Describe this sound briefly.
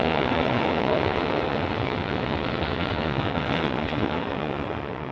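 Freight train passing behind an electric locomotive.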